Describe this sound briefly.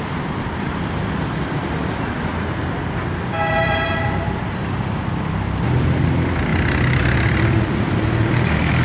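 Steady street traffic noise.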